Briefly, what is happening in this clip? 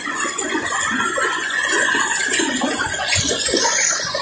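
Rain-swollen muddy river flowing past a jam of floating plastic, a faint steady rush of water with some irregular gurgling.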